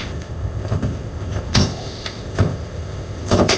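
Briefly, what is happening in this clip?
Automatic gear shift lever being worked through its gate, clicking and clunking as its button and detent plate catch at the gear positions.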